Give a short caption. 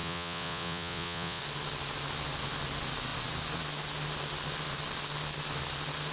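Small drone's electric motors and propellers running very loudly, heard from the camera on the drone itself: a high steady whine over a lower hum.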